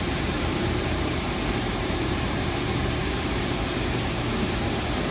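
Spindle of a 1997 Haas HL2 CNC lathe running with its chuck spinning, making a steady, even machine noise.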